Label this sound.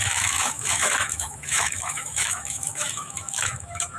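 plastic bag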